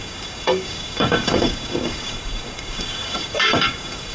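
Metal parts being handled: a metal tube and channel knocking and clinking. There is a sharp knock less than a second in, a short cluster of knocks soon after, and the loudest knock about three and a half seconds in.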